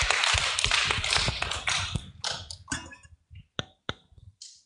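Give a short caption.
Audience applauding.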